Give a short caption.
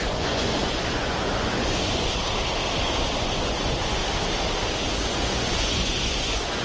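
Freefall wind rushing hard over a helmet camera's microphone, a steady loud roar of air.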